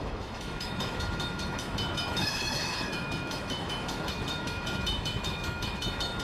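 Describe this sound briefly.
Freight cars (covered hoppers and tank cars) rolling past close by: a steady rumble of wheels on rail with uneven clickety-clack over the joints.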